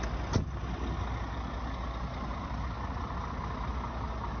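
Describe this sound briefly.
Scania P370 tipper truck's diesel engine idling steadily.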